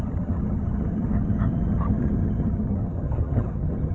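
Traxxas X-Maxx electric RC monster truck's brushless motor whining steadily as it drives fast over grass, heard from a GoPro on its back over a heavy rumble of wheels, chassis and wind; the whine drops slightly a little past two and a half seconds in. A dog gives a couple of short yelps around one and a half seconds in.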